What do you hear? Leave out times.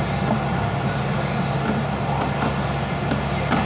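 Steady low mechanical hum under an even wash of noise.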